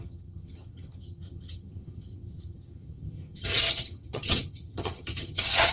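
Handling noises between laps: a few light clicks, then from about three and a half seconds in loud rubbing and scraping, as of hands moving things on a wooden surface.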